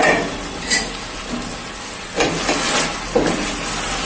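Two sharp clinks of stainless steel cookware in the first second, then, from about halfway, a wooden spatula stirring pieces of chicken around a stainless steel frypan, with a soft sizzle from the chicken cooking in its own juices.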